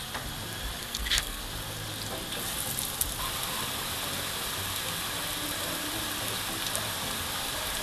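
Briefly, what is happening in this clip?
Breaded zucchini cutlets frying in hot sunflower oil in a pan: a steady sizzle with a few faint clicks.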